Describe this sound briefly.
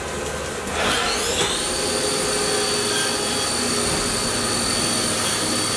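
Haas VF-2 vertical CNC machining center running: a steady machine hum.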